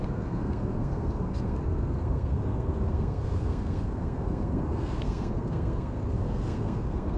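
Steady low rumbling outdoor noise, its level flickering, with a few faint ticks.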